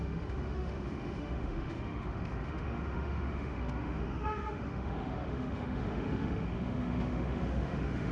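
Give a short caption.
Street traffic: vehicle engines running and passing.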